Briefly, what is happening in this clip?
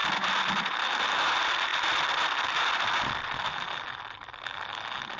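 HO-scale model locomotive's small electric motor whining at a steady high pitch, with its wheels rolling on the rails, picked up by a camera riding on the locomotive.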